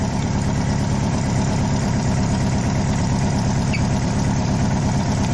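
Air-cooled flat-four engine of a VW Type 3 Fastback idling steadily.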